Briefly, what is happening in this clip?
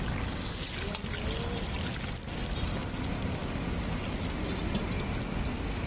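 Mirchi bajji (batter-coated green chillies) deep-frying in a large kadai of hot oil: a steady sizzling and bubbling, over a low rumble.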